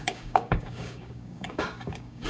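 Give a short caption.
A rubber intake coupler being pushed and worked onto a throttle body by hand.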